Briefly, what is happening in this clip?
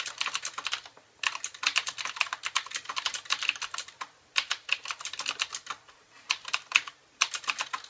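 Typing on a Qwerkywriter S typewriter-style mechanical keyboard.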